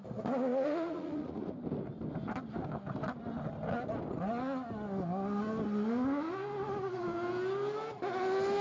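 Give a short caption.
Rally car's engine revving hard, its pitch climbing and falling again and again as the driver accelerates, lifts and changes gear. It comes as several short passes cut together, each ending abruptly.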